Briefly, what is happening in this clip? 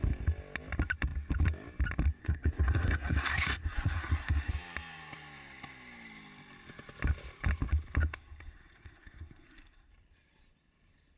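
Montesa trial motorcycle riding over a rocky dirt trail.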